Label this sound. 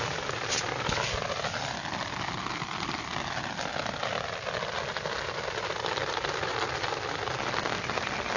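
rain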